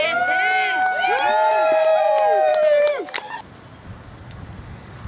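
Several high-pitched voices shouting and calling over one another, each call rising and falling in pitch, for about four seconds; then it stops suddenly, leaving faint outdoor background noise.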